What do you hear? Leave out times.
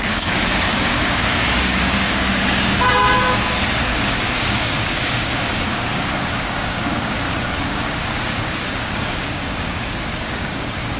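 Steady hiss of sleet falling, with traffic running on the wet street below.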